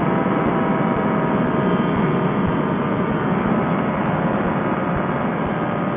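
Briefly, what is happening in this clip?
Steady drone of a Fresh Breeze Monster two-stroke paramotor engine and propeller running at cruise power in flight. It is muffled and thin, as picked up by a helmet headset microphone.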